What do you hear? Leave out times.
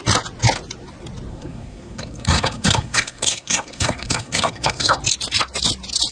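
A santoku knife slicing cabbage on a wooden cutting board: quick runs of knife strokes cutting through the leaves and tapping the board, with short pauses between the runs.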